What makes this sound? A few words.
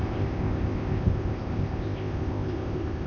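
hum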